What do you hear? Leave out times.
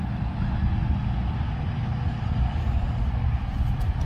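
Steady low outdoor background rumble, with a few faint ticks scattered through it.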